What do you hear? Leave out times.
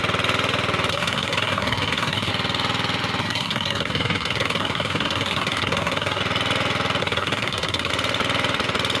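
Sears Suburban 15 garden tractor engine running steadily at an even speed while the tractor pulls on a chain hooked around a bush.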